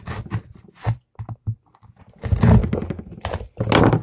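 Knife cutting and tearing packing tape on a cardboard package: a few short, scratchy bursts, a brief pause, then louder scraping and ripping, loudest about four seconds in.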